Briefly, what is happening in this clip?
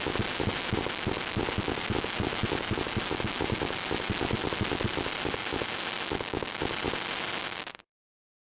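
Fireworks in a dense, rapid barrage of crackling bangs, like a finale.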